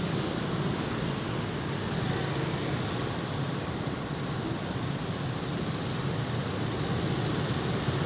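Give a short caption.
Steady city street traffic noise.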